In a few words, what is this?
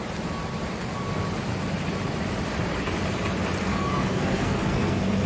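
stream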